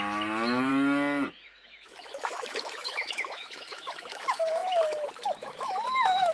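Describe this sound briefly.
Cattle mooing.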